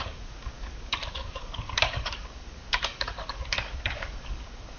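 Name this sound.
keyboard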